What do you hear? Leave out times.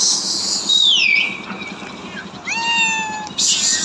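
Several street cats meowing.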